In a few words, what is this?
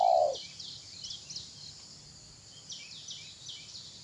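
dove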